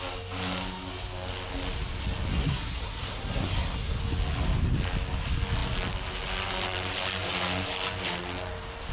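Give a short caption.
Blade 330S electric radio-controlled helicopter flying overhead.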